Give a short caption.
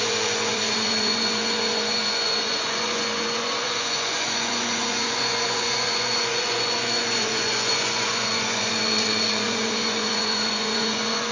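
Bagless upright vacuum cleaner running steadily on carpet, picking up fine dirt. Its motor hum shifts slightly in pitch as it is pushed back and forth, with a high whine on top.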